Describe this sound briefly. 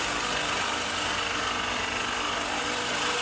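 Shopsmith used as a drill press.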